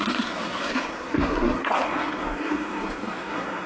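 River water sloshing and lapping close by, a steady rushing haze, with two short splashy knocks about a second and a half and two seconds in.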